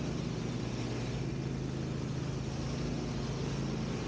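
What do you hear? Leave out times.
Lawn mower engine running steadily at constant speed, a low even hum with no let-up.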